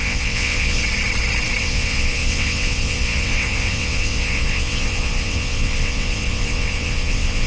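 Handheld fidget spinner whirring steadily on its centre bearing as it spins between the fingers.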